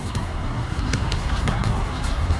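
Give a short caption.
Distant, indistinct voices of players across an open field over a steady low rumble, with scattered light taps and knocks.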